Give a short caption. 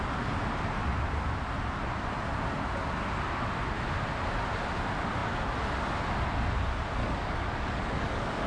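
Steady rush of water under a raft tube sliding down an enclosed tube water slide, heard from the rider's camera.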